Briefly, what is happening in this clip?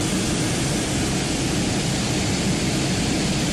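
Light single-engine propeller aircraft heard from inside the cockpit: the piston engine and propeller run at a steady, unchanging drone under a loud, constant rush of air.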